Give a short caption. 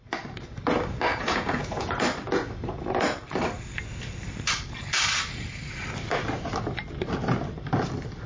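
Small tin toy tea set pieces (cups, saucers, plates) clinking and clattering as they are handled and set down, mixed with crinkling of clear plastic packaging. Irregular quick clicks and clinks throughout.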